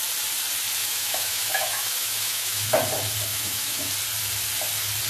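Onion and tomato masala sizzling steadily in oil in a frying pan, with a few light clicks, the sharpest about two and a half seconds in.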